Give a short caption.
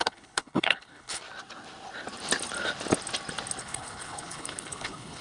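Light metallic clicks and small scrapes from hand work on a small lathe's compound slide clamped on a rotary table.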